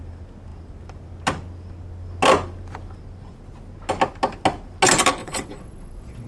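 Sharp metallic clicks and clacks of a hex key and loose bolt hardware being worked on a motorcycle's rear rack: a single click, a louder clack about a second later, then a quick run of clicks and a short rattling clatter near the end.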